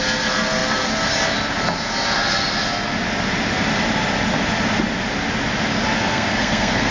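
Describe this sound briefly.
Log-sawing machine running steadily, its saw cutting lengthwise through a log: a continuous loud mechanical drone mixed with sawing noise.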